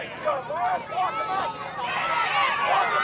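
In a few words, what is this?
crowd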